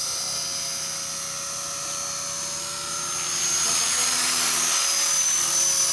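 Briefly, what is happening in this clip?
T-REX HK450 electric RC helicopter in flight: the Turnigy brushless motor and rotors give a steady high whine with rotor-blade swish.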